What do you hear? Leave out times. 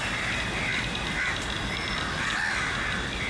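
A feeding flock of flamingos calling: many short calls, scattered and overlapping, over a steady low background rumble.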